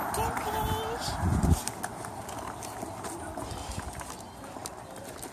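Footsteps on a concrete sidewalk, a run of light regular steps, with brief snatches of voices.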